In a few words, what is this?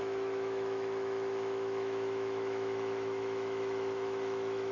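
air compressor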